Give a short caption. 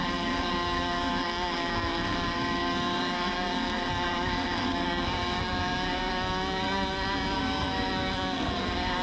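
Small 125cc four-stroke dirt bike engine running at a fairly steady throttle, its pitch rising and dipping only slightly, over a rough low rumble.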